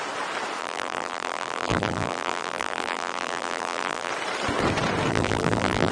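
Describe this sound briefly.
Wind rushing over the microphone of a motorcycle-mounted camera while riding at speed.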